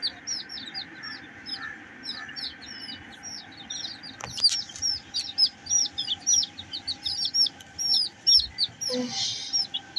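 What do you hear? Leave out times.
A flock of young chicks peeping continuously.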